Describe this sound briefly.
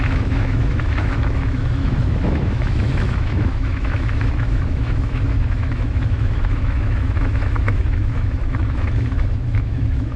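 Steady low wind rumble on an action camera's microphone while a bicycle rolls along a gravel path, with scattered crunches of tyres on loose gravel.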